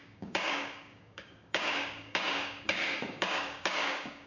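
Ball-peen hammer striking a socket held against a freeze plug, driving the core plug into the cast-iron block of a Chrysler 440 big-block V8. About seven hard metallic blows, roughly two a second, each ringing briefly.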